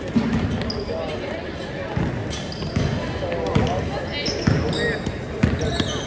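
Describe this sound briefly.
Basketball bouncing on a hardwood gym floor during a game, the bounces echoing in a large hall over background voices.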